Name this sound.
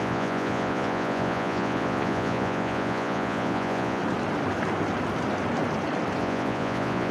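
rain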